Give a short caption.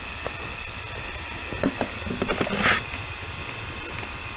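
Outdoor ambience while walking a sandy track with a handheld camera.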